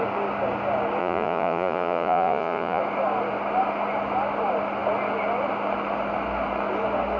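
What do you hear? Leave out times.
Tecsun PL-600 shortwave receiver on the 10 m amateur band in SSB mode: steady hiss and static with a weak, garbled single-sideband voice of a distant ham station calling CQ DX, over a steady low hum.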